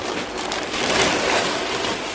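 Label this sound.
plastic bag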